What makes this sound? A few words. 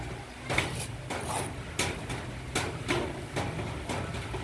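puppy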